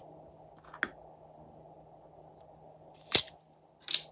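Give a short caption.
Slime being squeezed by hand out of small plastic containers and piping bags: irregular crackling clicks and pops with soft squishes, some clicks much louder than others.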